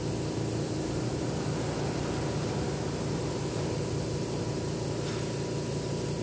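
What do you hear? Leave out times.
Air compressor feeding an airbrush, running steadily: a continuous hum with a fast, even pulse underneath and a steady hiss over it.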